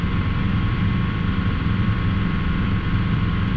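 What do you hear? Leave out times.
Schweizer 300 helicopter's four-cylinder piston engine and rotors running steadily in cruise flight, heard from inside the cockpit as a constant low drone with a faint steady whine above it.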